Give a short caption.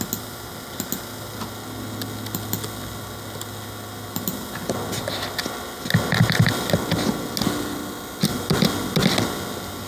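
Computer keyboard and mouse clicks.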